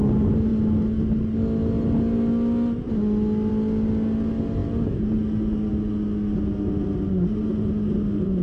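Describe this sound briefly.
Datsun 510 race car's engine heard from inside the cockpit, pulling hard at racing speed.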